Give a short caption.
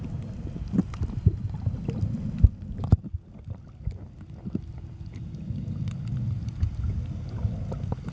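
Underwater low rumble of water moving around the camera, broken by irregular sharp clicks and crunches: a parrotfish biting and scraping coral with its beak.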